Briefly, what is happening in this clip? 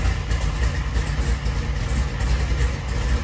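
V8 engine of a classic Corvette Sting Ray idling steadily.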